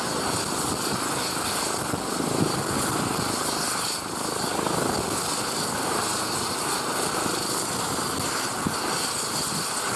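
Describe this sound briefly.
Airbus Helicopters EC135-family rescue helicopter running on the ground with its main rotor turning: a steady mix of turbine whine and rotor noise.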